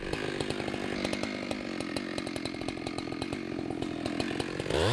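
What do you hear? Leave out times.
Husqvarna 365 X-Torq two-stroke chainsaw limbing a felled pine: the engine revs up to full throttle and drops back again and again as each branch is cut.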